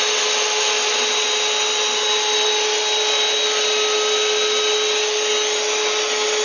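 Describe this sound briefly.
Electric blower of a homemade air-conditioned suit running steadily, a steady whine over a rush of air, forcing air in through the top of the suit.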